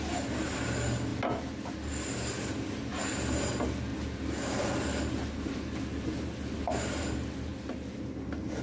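Wooden spatula scraping and stirring a thick bhringraj, curry-leaf and neem paste frying in coconut oil in a non-stick pan, in steady repeated strokes, as the oil starts to separate from the drying leaves. Two sharp knocks, one about a second in and one about three-quarters of the way through.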